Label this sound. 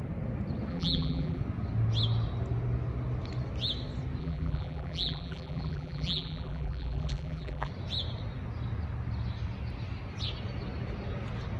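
bird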